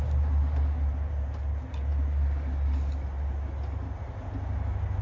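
Propane burner running under a pot that is already boiling, a steady low rumble with a hiss over it that swells and eases.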